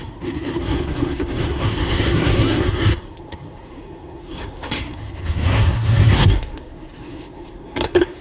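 Veg tan leather strap being drawn through the blade of a hand leather splitter, a rasping scrape as it is shaved down to about four ounces thick. The first pass lasts about three seconds. After a short pause a second, shorter pass follows and ends in a sharp click.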